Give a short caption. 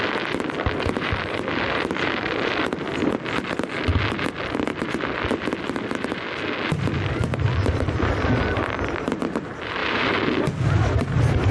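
Professional fireworks display: dense, rapid crackling from many small bursts all the way through.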